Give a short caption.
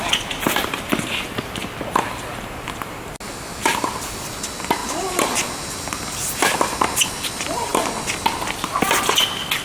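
Tennis rally on a hard court: repeated sharp pops of racket strings striking the ball, with the ball bouncing on the court and footsteps between shots.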